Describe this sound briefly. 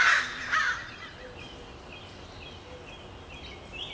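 Wild birds calling in the trees.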